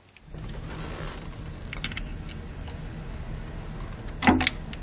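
A hand tool clicking and clinking on metal as it works at the 8 mm bolts of a Ford 5.4L 3-valve engine's oil pump, over a steady low hum. A few light clicks come about two seconds in, and one sharp metallic clink, the loudest sound, comes near the end.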